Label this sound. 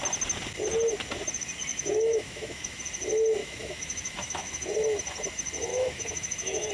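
pigeon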